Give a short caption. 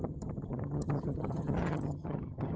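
Wind buffeting the phone's microphone in loud, uneven gusts.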